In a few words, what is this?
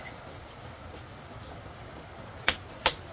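tool strikes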